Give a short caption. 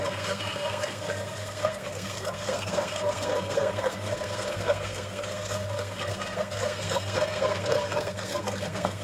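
Aluminium meat grinder running steadily with a constant hum, grinding Oreo cookies into crumbs with a rasping, rubbing texture.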